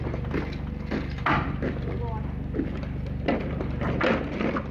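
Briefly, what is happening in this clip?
Large sheet-metal sliding barn door being pushed and bent back by hand: scattered knocks and clanks of the metal.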